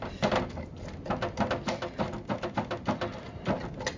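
A metal spoon scraping and knocking against a frying pan as it presses and mashes diced cooked asparagus: a quick, irregular run of short clicks and scrapes.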